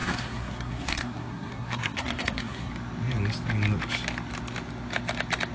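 Plastic Nerf Hyper blaster being handled and lifted out of its cardboard box: a scatter of light plastic clicks and taps over a steady low hum.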